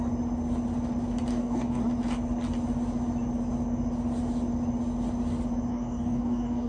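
Steady machine hum with one constant mid-low tone over a low rumble, from a running portable air conditioner. Faint rustles and small clicks come from cloth items and a fabric bag being handled.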